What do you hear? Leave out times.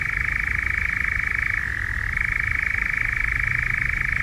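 European nightjar churring.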